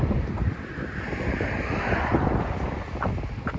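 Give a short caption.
Wind buffeting the microphone with a steady low rumble, over small waves washing onto the lake's gravel shore.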